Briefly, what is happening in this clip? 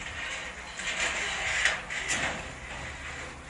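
Metal wire oven racks handled and slid in the oven, with several sharp clinks and knocks.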